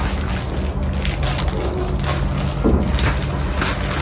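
Plastic packaging crinkling and rustling in quick, irregular crackles as small packets are handled and shuffled about in a cardboard box.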